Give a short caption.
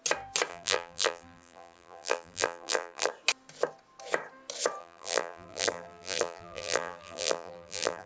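Chef's knife chopping an onion on a wooden end-grain cutting board.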